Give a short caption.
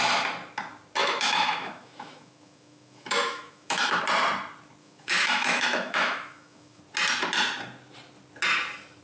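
Ratcheting wrench tightening the bolts on a folding outfeed table's metal brackets: about a dozen short runs of rapid ratchet clicks, one run per stroke of the wrench.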